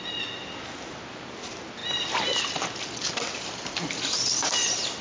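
Short high bird calls in woodland. About four seconds in comes a throw weight and line being hurled up into the trees: a swish that rises and falls, with a sharp snap and a few clicks.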